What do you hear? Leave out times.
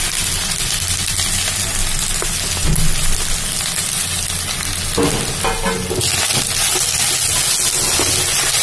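Hot oil sizzling loudly around frying lentils, dried red chilli and curry leaves in a nonstick pan while a wooden spatula stirs them.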